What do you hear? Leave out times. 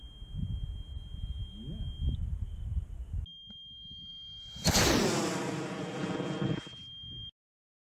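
CTI I297 Skidmark high-power rocket motor firing on a model rocket launch.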